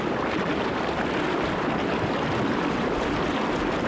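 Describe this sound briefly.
Fast river current rushing steadily, an even noise of flowing water.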